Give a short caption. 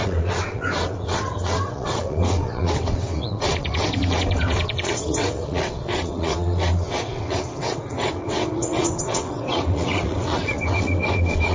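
Hedgehog's faint snuffling and clicking breaths.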